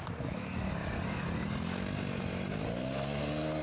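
Off-road motorcycle engine running under throttle, its pitch climbing about halfway through and held high near the end.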